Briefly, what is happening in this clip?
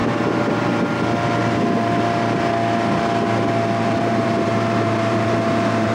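Motorboat engine running steadily at towing speed, pulling a water-skier, with rushing wake water and wind.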